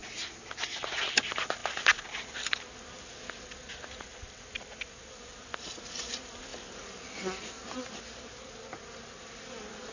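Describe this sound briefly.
Honeybees buzzing steadily as a hum from an opened hive.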